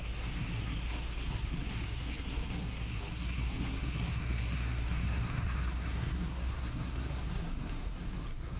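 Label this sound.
motorcycle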